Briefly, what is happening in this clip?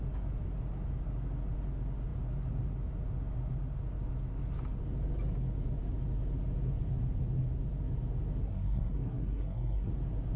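Steady low drone of a truck's diesel engine and tyre noise, heard from inside the cab while cruising on the highway with the truck running empty.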